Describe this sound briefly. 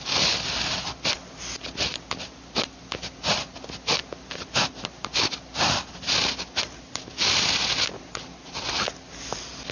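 A fine-tipped pen writing on paper: short scratchy pen strokes, one after another, with many light ticks as the tip touches down and lifts off between strokes.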